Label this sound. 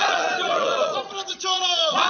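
crowd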